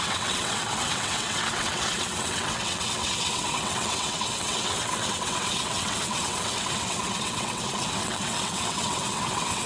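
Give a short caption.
Steady rushing noise of a passenger express train running at speed, wheels on rails mixed with wind, heard from the coach's open side.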